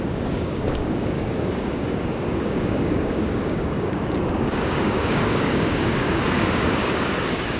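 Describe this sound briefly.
Ocean surf breaking and washing up the beach, with wind rumbling on the microphone.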